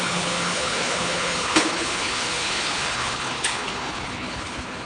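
Steady hiss of workshop machinery noise with two sharp knocks, about two seconds apart, as the elevator frame and belt are handled.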